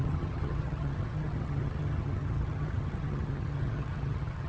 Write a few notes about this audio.
Underneath the Rhine bridge at Wesel. The sounds of cars crossing the bridge and resonating in the big metall bridge architecture. Second recording with wind protection. soundmap d - social ambiences and topographic field recordings